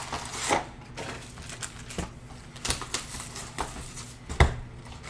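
Basketball trading cards and pack wrappers being handled on a table: irregular light clicks and taps with a soft rustle, and one louder tap about four and a half seconds in.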